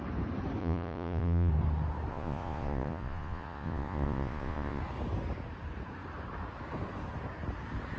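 Steady outdoor noise of street traffic mixed with wind buffeting the microphone, with a heavier low rumble about one and a half seconds in.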